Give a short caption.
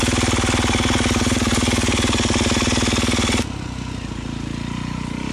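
Dirt bike engine comes in loud.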